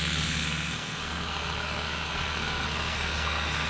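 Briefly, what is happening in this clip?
New Holland TS110 tractor's diesel engine running steadily, heard in a string of short clips with abrupt cuts between them.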